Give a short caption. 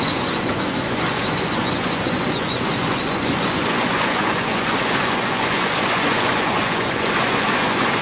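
Steady rush of water along the hull of a small sailing yacht under way.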